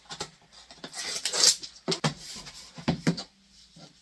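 Cardboard shipping box being handled and closed by hand: rustling about a second in, then a few sharp taps and knocks in the second half.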